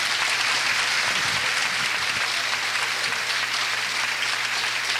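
Seated audience applauding: many hands clapping in a dense, steady patter that eases off slightly near the end.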